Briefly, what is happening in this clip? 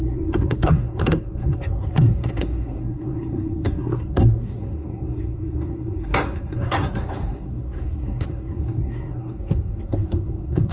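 Irregular clicks and knocks of an RV entry-door latch mechanism being handled and worked apart by hand.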